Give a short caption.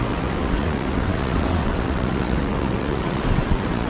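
Steady rush of a wide river running high and fast over rapids.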